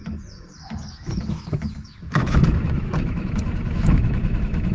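A bird sings a quick run of falling high chirps. About two seconds in, a boat's outboard motor starts abruptly and keeps running steadily.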